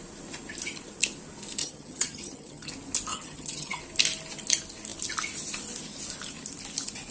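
Fingers squishing and mixing rice with mutton curry on a steel plate, with chewing and wet mouth sounds; quiet, irregular small clicks and squelches throughout.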